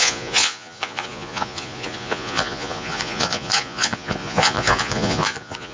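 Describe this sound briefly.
Konica Auto S2 rangefinder camera being worked by hand: a string of sharp, irregular mechanical clicks from its knobs, levers and mechanism, with handling noise between them.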